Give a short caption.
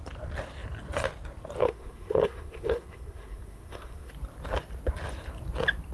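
Close-up chewing of crunchy tam sai tan, a spicy pork intestine salad: a run of quick crisp crunches and bites.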